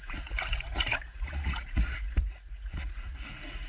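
Water splashing and sloshing in a landing net holding a rainbow trout as hands work at it in the river, over the steady rush of the stream, with low bumps on the microphone.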